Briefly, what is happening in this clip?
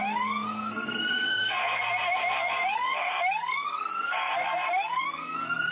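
Fire department vehicle sirens on a wail, rising and falling slowly over and over.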